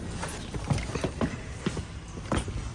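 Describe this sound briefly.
Footsteps and handling knocks as someone walks while carrying the camera.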